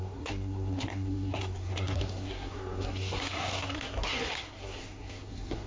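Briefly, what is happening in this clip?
Plastic LEGO Technic parts clicking and clattering as they are handled and fitted.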